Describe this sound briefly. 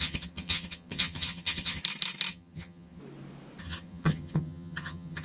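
Light metallic clicking and clattering as a Holley 4150 throttle baseplate and its linkage are handled.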